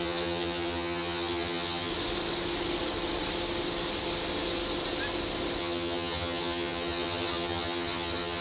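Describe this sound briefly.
Steady machine noise: a constant high hiss with a low, even hum underneath, from ski-field machinery running without a break.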